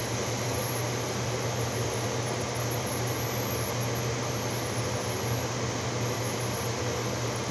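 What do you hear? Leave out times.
Steady hiss with a low hum from a pot of water and rosemary boiling on the stove on high.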